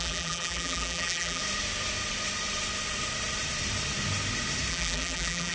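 Small DC gear motors of a battery-powered robot car running steadily as it turns left under Bluetooth control, a steady hum under an even hiss.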